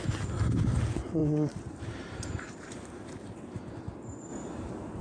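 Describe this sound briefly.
Footsteps on a wet, rain-soaked woodland path.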